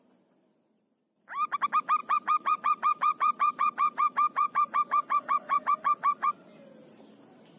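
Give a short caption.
Zebra dove (perkutut) cooing.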